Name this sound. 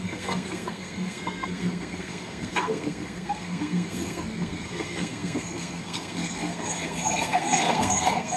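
freight train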